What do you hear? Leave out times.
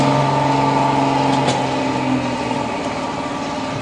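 Six-wheeled off-road trial truck's engine running steadily under load as it crawls up a steep slope of loose rock.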